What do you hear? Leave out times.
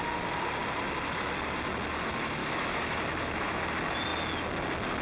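Racing go-kart engine running at speed, heard from on board, its pitch slowly rising and falling as the kart speeds up and slows through the corners.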